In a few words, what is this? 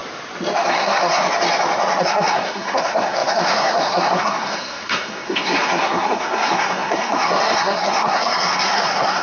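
scratchcard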